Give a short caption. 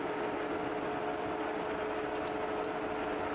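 Large metal-spinning lathe turning a big sheet-metal dish while a hand-levered tool is pressed against it: a steady mechanical hum with a couple of held tones under a dense rasping noise.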